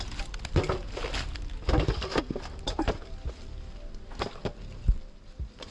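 Dry leaf litter and twigs crackling and rustling in irregular bursts, with a few sharper snaps, as hands and feet sift through the ground cover picking up fallen star apples.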